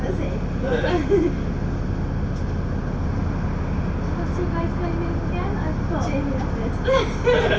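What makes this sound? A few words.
bus engine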